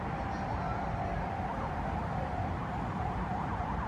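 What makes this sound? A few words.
road traffic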